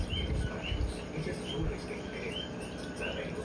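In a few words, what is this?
animal chorus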